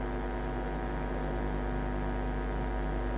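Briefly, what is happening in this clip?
Steady electrical mains hum, a low buzz with a stack of even overtones and nothing else changing.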